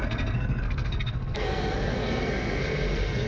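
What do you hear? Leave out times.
Tanks driving on sand: a steady engine and track rumble.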